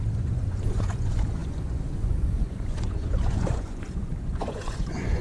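A motor running with a steady low hum, with scattered short knocks and splashy rustles over it.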